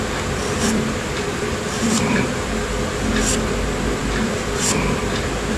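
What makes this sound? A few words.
file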